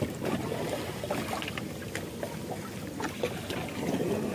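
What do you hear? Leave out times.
Water lapping quietly against the hull of a small fishing boat, with scattered light clicks and knocks as bait fish are handled in the boat.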